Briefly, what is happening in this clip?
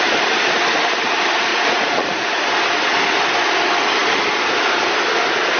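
Car wash blower dryers on the overhead gantry running at full blast, a loud, steady rush of air with a constant whine.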